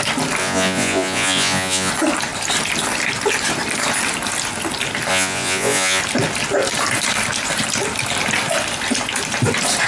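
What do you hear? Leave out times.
A litter of 23-day-old puppies eating their first soft food together from a round stainless steel feeding dish: a busy, irregular run of wet lapping, smacking and slurping clicks.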